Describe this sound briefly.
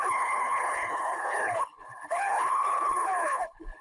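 An old woman's voice in a call recording, wailing in long, drawn-out cries of distress, pleading to God for help and for someone to help her breathe. About three long wails, with brief breaks between them.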